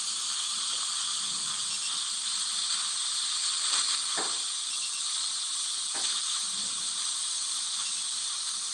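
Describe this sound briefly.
Steady hiss of dental suction drawing air through the NOLA dry-field retractor's saliva ejector.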